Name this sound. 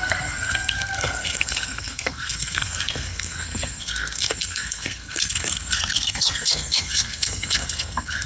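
rooster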